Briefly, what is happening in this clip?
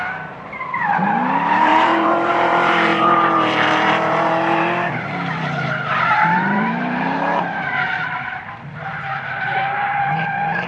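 Drift cars sliding through a corner, engines revving hard up and down with tyres squealing and skidding.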